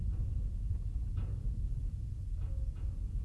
Chain link fence at Research Station - chain link fence
The Research Station has a metal chain-link fence to keep out activists and protesters. The fence is covered by CCTV. The sun was hot making the metal expand and contract.
Stereo pair Jez Riley French contact microphones + SoundDevicesMixPre3